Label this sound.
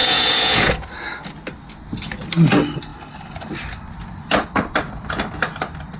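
electric ratchet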